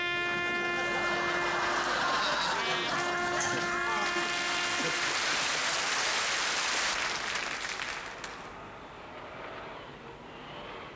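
A brass instrument holds one long note, breaks off, and holds the same note again for about two seconds. A loud burst of audience applause comes in under it and cuts off suddenly about seven seconds in, leaving quieter outdoor street noise.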